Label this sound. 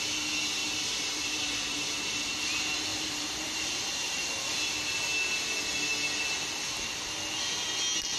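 background noise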